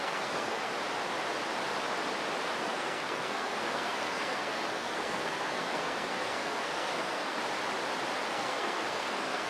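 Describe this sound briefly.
Whitewater mountain creek running high over boulders: a steady, unbroken rush of water.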